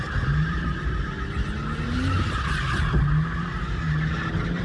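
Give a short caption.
A31 Nissan Cefiro's engine heard from inside the cabin while drifting, revving up and falling back again and again as the tyres skid and squeal.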